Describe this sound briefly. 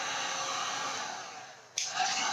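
Handheld electric heat gun running, a steady loud blowing whir as it is played over wet resin/paint pours.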